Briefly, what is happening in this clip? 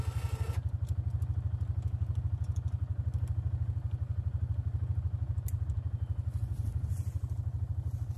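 Side-by-side UTV's 550cc engine idling with a steady low rumble.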